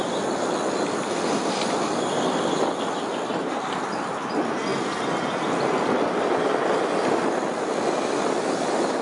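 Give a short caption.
Steady rushing noise of a bicycle being ridden along a tarmac path: tyre roll and passing air.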